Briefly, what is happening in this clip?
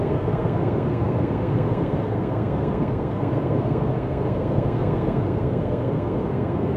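Steady road and engine noise inside a car's cabin, picked up by a dashcam, as the car cruises at motorway speed.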